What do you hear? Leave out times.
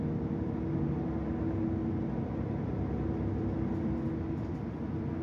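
Cabin sound of a moving 2015 Gillig 29-foot hybrid transit bus: its Cummins ISB6.7 diesel and Allison hybrid drive running over road noise, the drive tones shifting slowly in pitch with speed.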